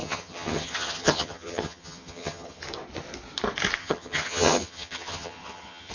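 A large cardboard box being opened by hand: irregular rustling, clicks and scrapes, with one longer, louder rasp about four and a half seconds in.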